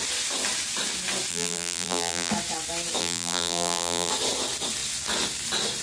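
Sliced onions and dried anchovies (ikan bilis) sizzling steadily in hot oil in a wok, stirred and turned with a metal spatula against the pan.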